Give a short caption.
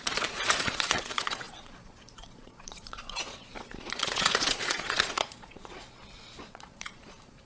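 A person chewing crunchy potato chips close to the microphone.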